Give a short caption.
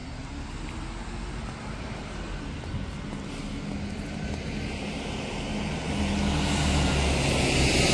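Diesel road vehicles running past.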